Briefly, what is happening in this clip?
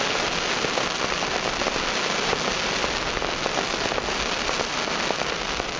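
Fireworks display: a continuous dense crackle and hiss from white sparkling fountains and rising comets.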